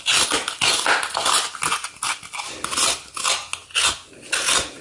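A hand-held coconut scraper with a metal head, scraping the meat of a dried coconut out of its half-shell in quick, irregular short strokes, about two or three a second, each a crisp rasp as shreds come away.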